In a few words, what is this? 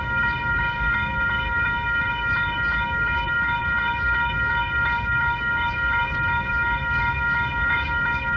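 crossing bell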